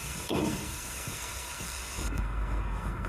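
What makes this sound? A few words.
hood latch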